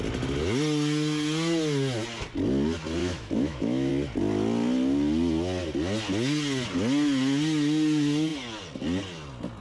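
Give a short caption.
Dirt bike engine revved hard through a string of throttle bursts.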